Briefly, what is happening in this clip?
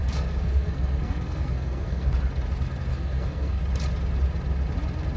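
A steady low mechanical rumble, like an engine running.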